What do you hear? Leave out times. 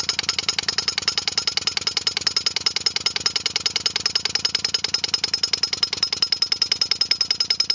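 Yanmar mini excavator's diesel engine running while the bucket works the soil, with irregular knocks.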